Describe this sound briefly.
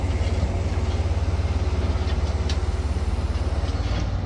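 Heavy truck engine running with a deep, fast-pulsing rumble.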